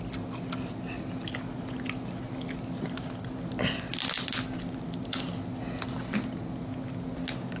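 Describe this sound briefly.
Cooked king crab leg shell cracking and snapping as it is broken apart by hand.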